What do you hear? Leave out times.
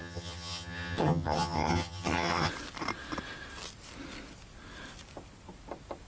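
Building materials and tools being handled during foundation work.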